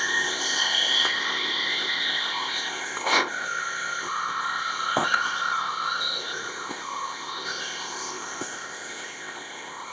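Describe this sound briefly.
Small electric motor and propeller of an E-flite UMX Yak 54 ultra-micro RC plane whining in flight.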